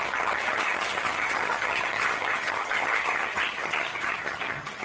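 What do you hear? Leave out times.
Spectators applauding.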